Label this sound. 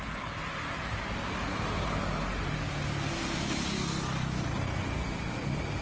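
road traffic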